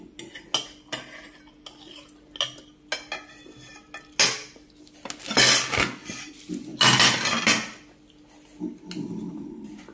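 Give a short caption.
Metal spoon and fork clinking and scraping against a glass plate in many short, sharp clicks.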